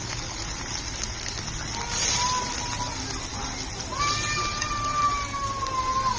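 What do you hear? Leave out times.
Pieces of batter sizzling as they are dropped into hot oil in a two-handled wok, the sizzle flaring up a few times.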